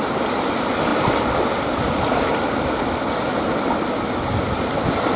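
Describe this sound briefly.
Steady wash of choppy estuary water and wind.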